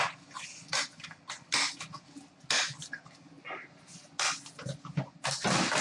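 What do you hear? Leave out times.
Hands tearing open and unwrapping a sealed hockey card box.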